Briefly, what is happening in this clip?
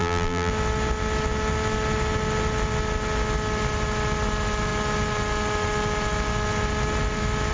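Electric motor and pusher propeller of an AXN Floater-Jet RC plane running at steady cruise throttle in flight.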